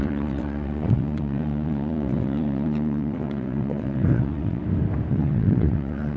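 An engine idling steadily with an even low hum that drops out briefly a little past halfway and then comes back.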